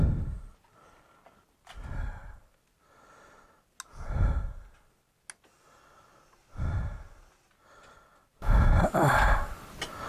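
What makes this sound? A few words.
motorcycle engine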